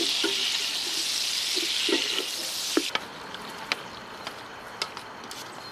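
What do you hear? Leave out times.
Cooking sounds at a steaming stainless steel stockpot: scattered light clicks and knocks.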